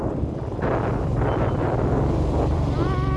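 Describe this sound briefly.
Motorbike engine running steadily while riding, with wind rushing over the microphone.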